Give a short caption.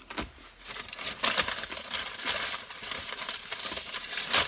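Close-up chewing of a crispy breaded chicken sandwich.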